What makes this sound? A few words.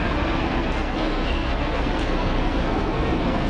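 diesel locomotive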